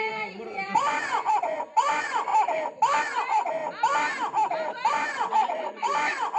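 A performer's voice imitating a crying baby: seven wailing cries, about one a second, each rising and falling in pitch, starting about half a second in.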